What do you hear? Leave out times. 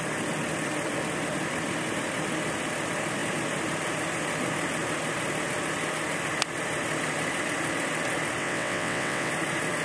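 An engine running steadily at idle.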